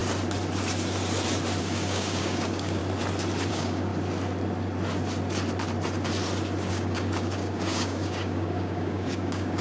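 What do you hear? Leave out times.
Nylon shell of a down jacket rustling and crinkling in irregular bursts as it is handled, over a steady low hum.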